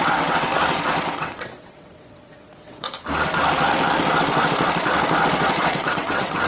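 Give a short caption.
Electric straight-stitch sewing machine running, stitching a seam through dress fabric and its neck facing.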